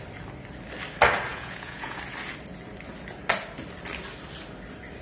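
Small metal sink-mixer fittings clinking and knocking as they are handled and set down, with two sharper clinks, one near one and a half seconds in and one about three and a half seconds in.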